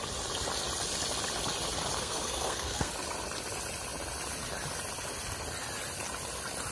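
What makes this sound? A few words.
boiling gravy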